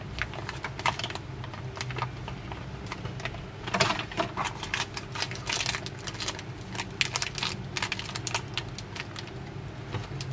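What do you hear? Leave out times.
Hands handling a cardboard box and plastic packaging: a run of small irregular clicks, taps and rustles, over a steady low hum.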